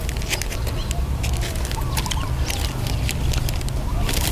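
Thin 6x9 plastic bag crinkling in many short, soft, irregular ticks as it is slipped over the top of a fresh graft.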